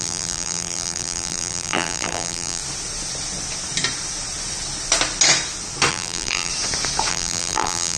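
Sharp clicks and knocks of small bowls and a wooden spoon against a stainless steel saucepan as ingredients are tipped and scraped into milk, about a dozen separate taps, thickest around five to six seconds in, over a faint steady hiss.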